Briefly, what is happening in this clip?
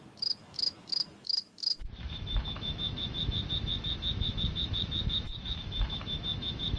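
Crickets chirping as a night ambience.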